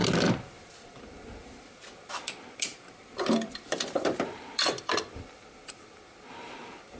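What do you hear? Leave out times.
Irregular clicks and knocks of a hand tool and metal parts being handled on a VAZ-21126 engine's cylinder head as the loosened head bolts are undone by hand.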